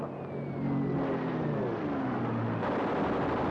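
Soundtrack of Pearl Harbor attack footage: a propeller aircraft engine droning and dropping in pitch, with a thin falling whistle above it. About three seconds in, a loud rumbling blast of noise takes over.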